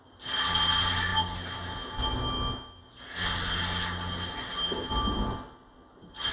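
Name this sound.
altar bell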